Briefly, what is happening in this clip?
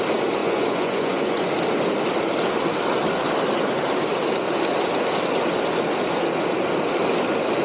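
Rain falling steadily on a tin roof: a dense, even patter of drops on the metal that neither swells nor lets up.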